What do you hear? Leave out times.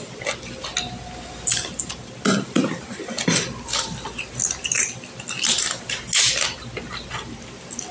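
Close-up eating sounds of a person chewing shrimp: wet mouth smacks, chewing and occasional crunches, with many short, irregular clicks.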